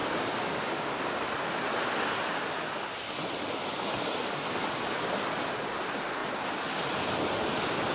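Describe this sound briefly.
Ocean waves washing onto the beach.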